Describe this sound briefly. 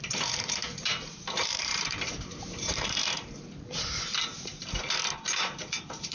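Hand ratchet clicking in quick runs as a bolt is worked loose from a bumper guard bracket, its nut held with a wrench.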